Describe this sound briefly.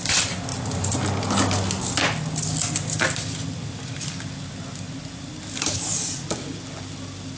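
Paper and small crafting tools handled on a tabletop: scattered light taps, clicks and paper rustles, with a steady low hum underneath.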